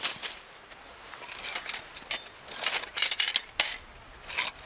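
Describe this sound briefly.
Kirkham's Springbar tent's metal poles and stakes clinking and knocking together as they are pulled from the pole bag and laid down.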